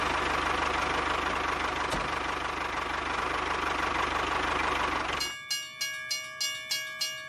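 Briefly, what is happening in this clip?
Toy tractor's engine running steadily.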